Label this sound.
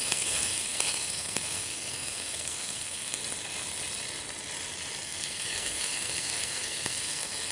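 sizzling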